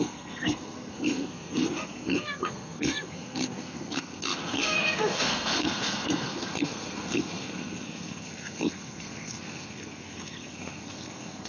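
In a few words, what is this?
animal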